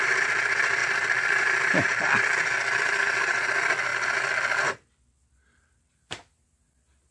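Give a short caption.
Battery-powered engine sound of a Snoopy and his Bugatti model race car, running steadily.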